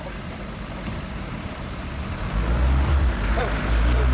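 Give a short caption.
Motor vehicle engines running on a street.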